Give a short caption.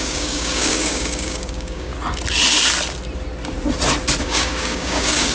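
Dry rice grains scooped up by cupped hands and poured into a bowl, measuring four double handfuls.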